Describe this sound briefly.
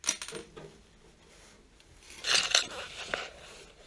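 Scattered clinks, knocks and rubbing from hands and tools working at the bottom of a gas water heater, where its flame arrestor screen is being cleaned.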